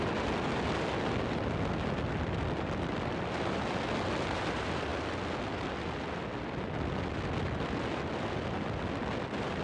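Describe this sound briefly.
Wind rushing over a handheld camera's microphone from the speed of riding downhill on a snowboard: a loud, steady rush.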